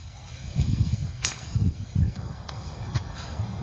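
A hoe chopping into loose soil and leaves in a compost pit: a few dull thuds, with one sharp click about one and a half seconds in as the blade strikes something hard.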